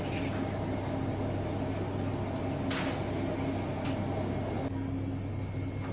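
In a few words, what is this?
machine hum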